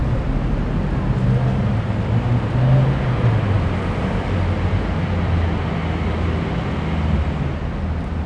neoscenes: walk to Parliament Station